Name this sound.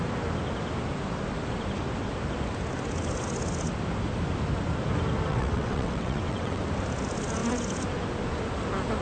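insect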